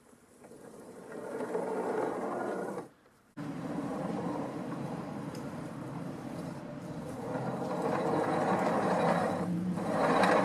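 Steel scraping and rumbling against a steel angle rail, continuous in two stretches with a brief break about two and a half seconds in, then stopping abruptly.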